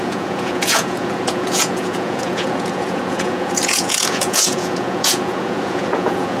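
Scattered short clicks and rustles of craft pieces being handled on a table, with a cluster of them around three and a half to four and a half seconds in, over a faint steady hum.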